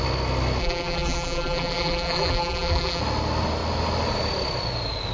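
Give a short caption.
An M35 deuce-and-a-half military truck's turbocharged engine running as the truck drives up a dirt trail toward the listener. It is a deep rumble with a steady high whine, both growing louder as it nears.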